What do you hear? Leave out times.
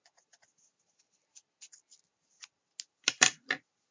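Hands working yarn and small scissors on a knitted cowl while trimming a woven-in yarn end: scattered faint scratches and small clicks.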